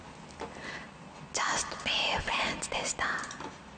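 A woman whispering softly for about two seconds, starting about one and a half seconds in.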